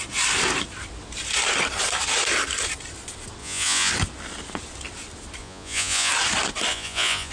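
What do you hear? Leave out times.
Shovel working clay-rich earth. First come scraping scoops of soil.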